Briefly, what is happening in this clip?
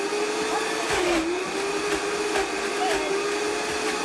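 Countertop blender running at high speed through frozen banana and pineapple while a tamper pushes the fruit down. The motor pitch dips briefly now and then as it bogs under the thick frozen load.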